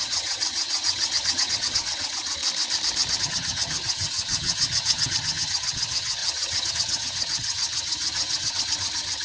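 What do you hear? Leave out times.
Small 3D-printed steam engine running on steam.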